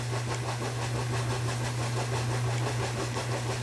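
A quiet, steady low hum with a faint, rapid flutter above it.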